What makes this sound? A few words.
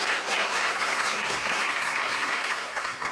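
applause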